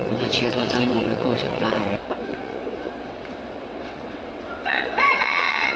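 A rooster crowing once near the end: a single loud call about a second and a half long.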